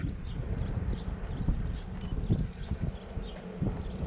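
Footsteps of a runner in running shoes on asphalt, a series of short irregular thuds as she passes close by, over a steady low rumble of wind on the microphone.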